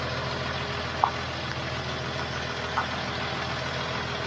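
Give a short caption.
Large 4x4 camper truck's engine running steadily at low revs as the truck creeps forward.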